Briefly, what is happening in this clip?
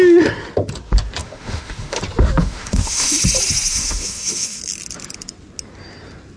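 Fishing reel cranked in two bursts of rattling gear noise while a queenfish is played on light tackle.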